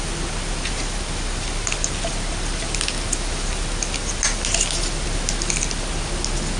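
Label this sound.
syringe handling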